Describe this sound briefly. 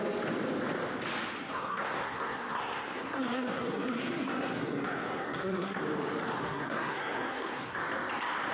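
Table tennis rallies: the ball clicks off rubber paddles and the table over and over, with pauses between points. Voices of other people talk steadily in the background of the large hall.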